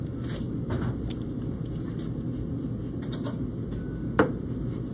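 Steady low room hum with a few light clicks and taps, the sharpest a little over four seconds in.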